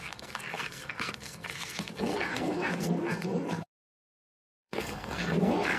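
Cats eating and vocalising as they chew: sharp chewing clicks at first, then from about two seconds in a run of short, wavering growly mews between bites. The sound drops out completely for about a second, then a second cat carries on with the same vocal eating noises.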